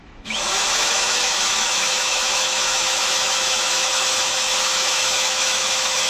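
Black+Decker corded drill, set to plain (non-hammer) drilling, starting up about half a second in and then running steadily at full speed with a steady whine, its bit pressed against the old trunk's sheet-metal floor. The bit seems not to be cutting into the metal.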